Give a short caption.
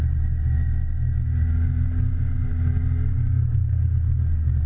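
Motorcycle ridden along with its engine running, the engine note rising and falling slightly with the throttle, under a heavy steady rumble of wind on the microphone.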